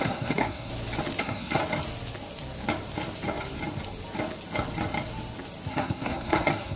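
Finely chopped garlic sizzling in hot olive oil in a non-stick frying pan, stirred with a wooden spatula that scrapes against the pan in quick repeated strokes, about two a second.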